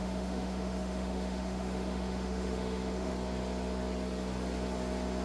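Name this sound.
cotton candy machine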